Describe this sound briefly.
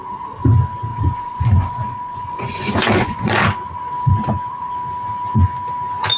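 A faint steady tone, held at one pitch over a video-call audio line.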